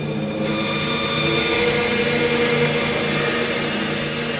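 Bandsaw running with a steady whine of several tones. About half a second in, the blade starts cutting into the jig's sled base, adding a louder rushing cutting noise that holds through the cut.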